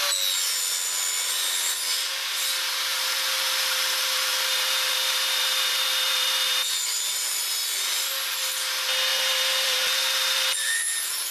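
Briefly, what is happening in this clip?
Table saw running and cutting into a wooden workpiece clamped upright in a tenoning jig, cutting a tenon cheek.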